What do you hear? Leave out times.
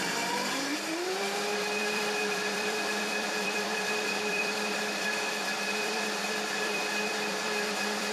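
High-powered countertop blender blending soaked nuts and water to work out the lumps into a smooth cream.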